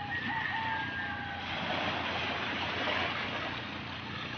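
Waves washing over a pebble shore, a steady rush that swells about two seconds in, over a low hum. A rooster crows in the first second and a half.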